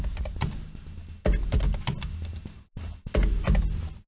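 Computer keyboard typing: a run of quick, irregularly spaced keystroke clicks as a line of code is entered.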